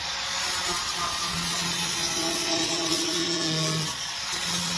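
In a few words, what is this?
angle grinder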